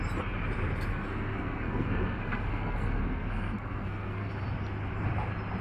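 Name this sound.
motor grader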